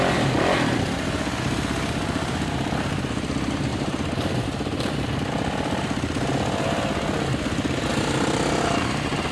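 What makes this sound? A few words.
motorcycle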